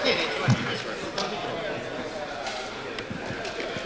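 Several people talking at once, with a single thump under a second in.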